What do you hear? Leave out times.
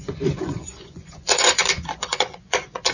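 Metal M42-to-Canon EF lens adapter being handled and fitted onto a Canon EOS camera's lens mount.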